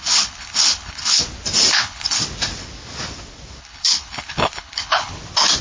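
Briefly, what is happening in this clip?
Paintbrush working on a stretched canvas.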